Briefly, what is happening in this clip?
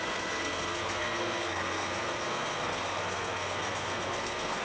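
DB Class 218 diesel-hydraulic locomotives idling at the head of a standing passenger train: a steady engine sound with a steady high-pitched whine over it.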